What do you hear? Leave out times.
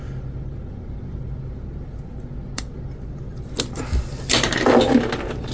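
Clicks and clatter of small hard objects being handled.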